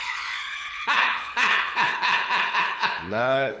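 Men laughing hard: a high, squealing laugh falling in pitch, then a quick run of loud, short bursts of laughter.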